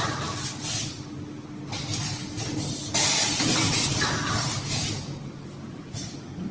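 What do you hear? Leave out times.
Semi-automatic cable seal inserting and crimping machine cycling.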